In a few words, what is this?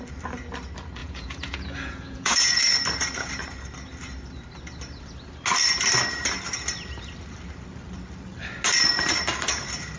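disc golf basket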